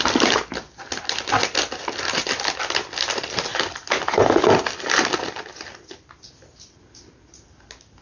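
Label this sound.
plastic bag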